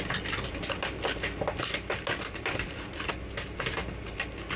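Thin plastic packaging bag crinkling as it is handled: a quick, irregular run of small crackles and clicks.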